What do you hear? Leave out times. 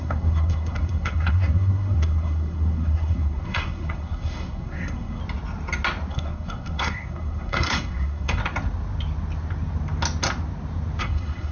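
Small metal parts clicking and clinking as a chain cover mounting bracket, spring washer and nut are fitted by hand onto a shaft on a cylinder mower's steel side plate: scattered light clicks.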